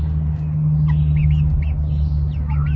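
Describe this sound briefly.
Birds chirping and calling in short, scattered notes over a steady low hum.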